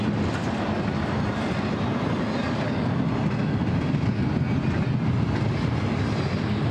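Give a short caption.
Double-stack intermodal freight train rolling past, its well cars' wheels clattering steadily over the rails.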